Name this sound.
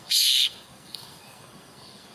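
bird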